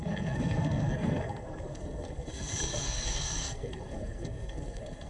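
Scuba diving recorded underwater: a low burst of bubbling from exhaled breath in the first second or so, then a hiss of the regulator for about a second, over a steady low rumble of water on the camera housing.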